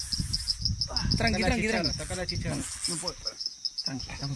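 Crickets chirping: a steady, fast-pulsing high trill, with low voices murmuring partway through.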